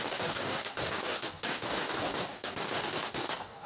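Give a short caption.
A 500-round firecracker string going off in a rapid, continuous crackle of bangs.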